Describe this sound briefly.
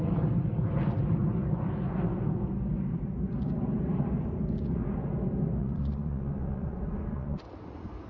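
Boeing 737-200 climbing out at takeoff power overhead, its Pratt & Whitney JT8D low-bypass turbofans giving a loud jet roar.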